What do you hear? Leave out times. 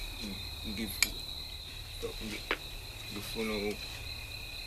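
Crickets trilling steadily as two continuous high tones, over a low rumble, with a few short low-pitched calls and occasional sharp clicks.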